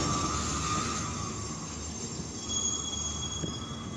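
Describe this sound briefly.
Double-stack intermodal container train rolling past.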